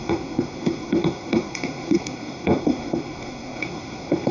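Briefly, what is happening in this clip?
A metal spoon clinking and scraping against a small glass bowl, about a dozen light clinks, while stirring dry kinako sugar.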